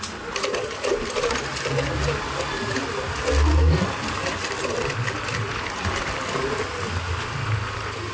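Honda Vario 150 scooter's single-cylinder engine running at low revs with a steady mechanical chatter, along with tyre and wind noise as the scooter rolls slowly on a dirt track. There is a louder low thump about three and a half seconds in.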